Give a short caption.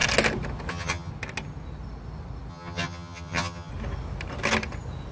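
Handling noise from a handheld phone being moved while filming.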